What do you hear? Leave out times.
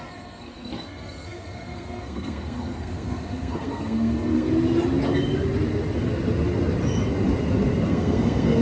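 A 10-car JR Central electric train (313 series 1500 subseries coupled with 211 series 5000 subseries) pulls away from the platform.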